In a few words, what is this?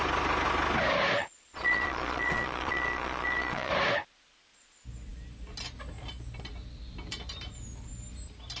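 reversing beeper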